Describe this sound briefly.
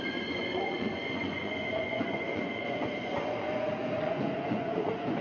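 A JR West commuter electric train pulling out, its motors whining and rising in pitch as it gathers speed, under a constant rumble of wheels on rail as the cars pass.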